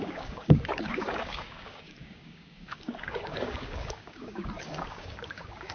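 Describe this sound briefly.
Kayak paddle strokes in a shallow creek.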